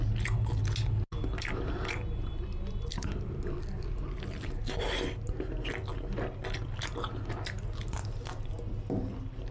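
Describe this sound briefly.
Close-miked eating: chewing and biting chicken curry, with pieces pulled apart by hand, heard as a dense run of short wet clicks. A steady low hum sits underneath.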